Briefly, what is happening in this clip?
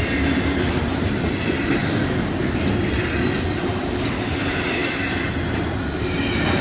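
Union Pacific doublestack intermodal train's well cars rolling past: a steady rumble of steel wheels on rail, with clickety-clack from the wheels and short high-pitched wheel squeals now and then.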